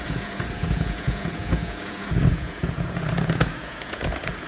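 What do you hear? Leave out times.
Electric hand mixer running, its twin beaters churning butter, flour and matcha powder into a stiff dough in a glass bowl: a steady motor whine with uneven low knocking as the beaters work through the mixture.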